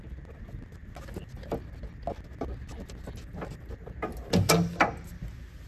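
Small tubing cutter being turned around a steel fuel line to cut it: a run of faint clicks and scrapes, with a louder burst of several clicks about four to five seconds in.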